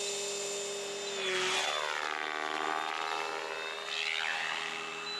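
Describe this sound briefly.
Stretch Protos electric RC helicopter flying, its brushless motor and rotor blades giving a steady high whine. The whine gets louder.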